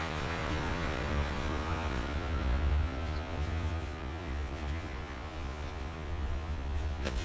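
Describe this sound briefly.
Road traffic noise.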